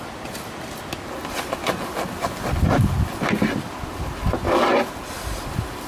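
A knife cutting into a raw head of green cabbage on a wooden board: a few crisp, crunching, rasping strokes in the second half, one of them with a sharp knock.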